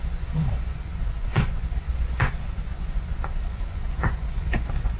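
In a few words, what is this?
wok stirring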